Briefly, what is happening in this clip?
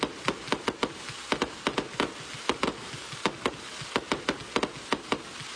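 Consumer fireworks cakes firing: a long string of rapid launch thumps and bursting shots.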